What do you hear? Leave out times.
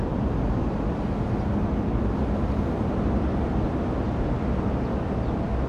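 Steady low outdoor background rumble with a faint hum that comes and goes.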